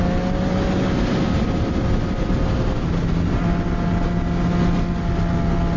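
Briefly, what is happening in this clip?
Yamaha XSR900's inline-three engine running at road speed.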